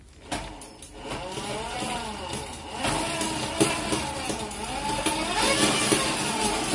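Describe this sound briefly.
A 250 W 24 V e-bike motor kit driving the rear wheel, its whine rising and falling several times as the throttle is opened and closed.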